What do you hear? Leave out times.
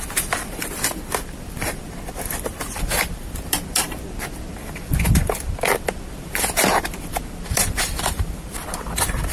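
Plastic blister packaging and card being handled and opened by hand: irregular crinkles, rustles and sharp clicks.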